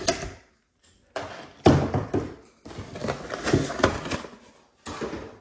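Cardboard packaging being handled: the inserts of a hair dryer's cardboard box scraping and sliding as they are pulled out, with small knocks, in several short bursts.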